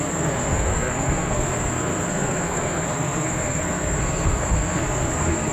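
Cicada calling with a steady, high-pitched, unbroken buzz.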